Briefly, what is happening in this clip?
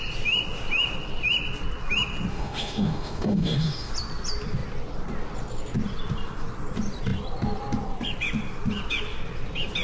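Small birds chirping, in short runs of quick repeated high notes that come again and again.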